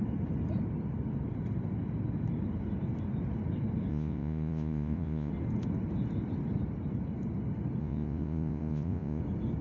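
Steady low roar of an airliner's jet engines and rushing air, heard from inside the passenger cabin on final approach with the flaps extended, just before touchdown.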